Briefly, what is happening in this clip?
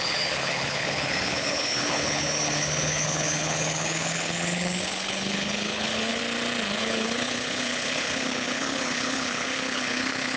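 Pro street diesel pickup truck pulling a sled at full throttle.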